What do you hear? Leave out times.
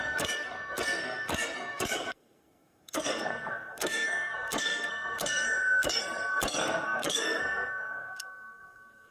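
Smith & Wesson 686 Plus .357 Magnum revolver fired with .38 Special rounds at steel targets.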